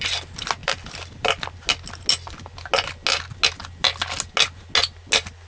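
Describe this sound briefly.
Hand tools being unpacked from a fabric tool tote and set down on a wooden workbench: pliers, screwdrivers, a multimeter and loose metal bits clicking, clinking and clattering against the wood and each other, with some fabric rustling.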